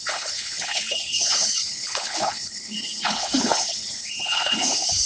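Legs wading through shallow muddy swamp water, making soft, irregular splashes and sloshing.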